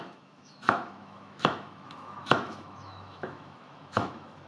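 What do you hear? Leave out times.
Knife chopping tomatoes on a wooden cutting board.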